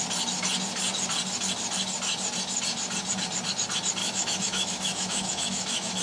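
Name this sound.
charcoal polishing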